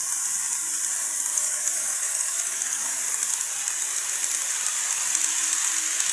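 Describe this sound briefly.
KATO N-gauge Hankyu model train running on the track: a steady, high-pitched hiss of its small motor and wheels on the rails.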